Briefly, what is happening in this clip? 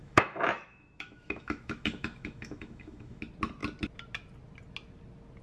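Eggs being beaten with a wooden spoon in a glass mug, the spoon clinking against the glass in quick runs.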